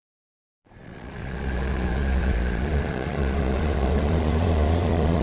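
A low, steady engine-like drone with a rushing noise over it cuts in suddenly about a second in, after dead silence. It holds steady, then eases off a little near the end.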